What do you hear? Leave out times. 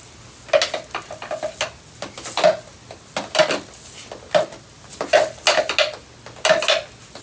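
A drumstick tapping against the rim of a paint cup.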